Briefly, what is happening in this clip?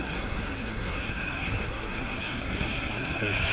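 Steady rushing wind and tyre noise of a road bike rolling along tarmac, heard through a camera riding on the bike or rider.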